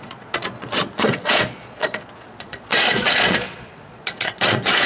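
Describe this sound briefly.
Cordless drill running in several short bursts as it drives the engine-mounting bolts up through a lawn mower deck, tightening them down.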